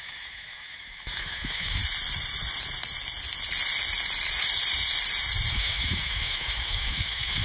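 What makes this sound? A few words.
sizzling food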